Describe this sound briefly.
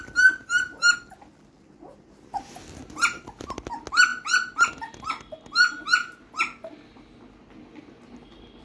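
Two-week-old German Shepherd puppies crying.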